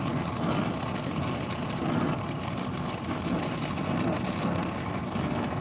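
Brazing torch flame hissing steadily as it heats a copper refrigerant line joint at a refrigerator compressor, the heat being spread evenly around the joint so the filler flows.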